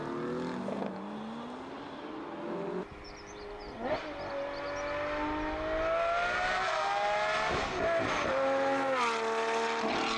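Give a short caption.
Lamborghini V12 supercars accelerating hard one after another, the engine note climbing through the revs and dropping back at each quick upshift, with a few sharp cracks between pulls.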